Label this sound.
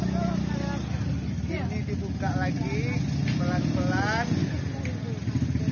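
vehicle engine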